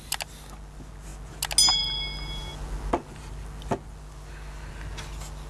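A few short clicks and knocks of objects being handled and set down on a wooden table, with a brief ringing clink about one and a half seconds in, over a steady low hum.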